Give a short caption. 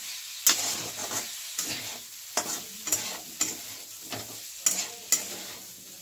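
Spatula scraping and stirring potato and cauliflower in a kadhai over a steady sizzle of frying, as gram flour is worked into the vegetables.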